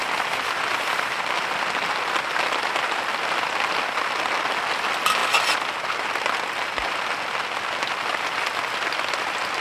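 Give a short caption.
Heavy rain falling steadily on a tent's fabric roof, with a few light clicks and knocks now and then.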